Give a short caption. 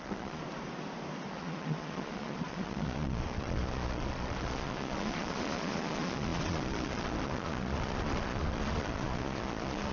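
River rapids rushing around a kayak running through choppy whitewater, with gusts of wind buffeting the microphone.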